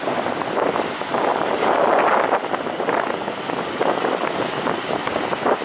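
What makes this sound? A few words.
truck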